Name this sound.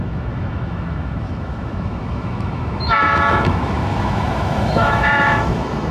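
train horn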